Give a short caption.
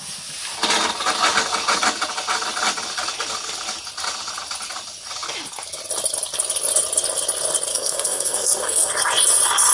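Bosch Tassimo Vivy 2 pod coffee machine brewing from a T-disc: its pump runs with a rattle while hot coffee streams into a mug.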